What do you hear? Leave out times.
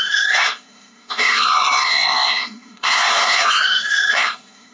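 Orca (killer whale) calls.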